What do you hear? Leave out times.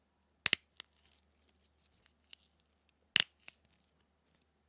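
Celery stalks snapped and pulled apart close to a microphone.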